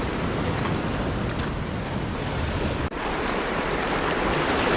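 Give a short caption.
Surf washing over a rocky reef, swelling and easing in waves, with wind buffeting the microphone.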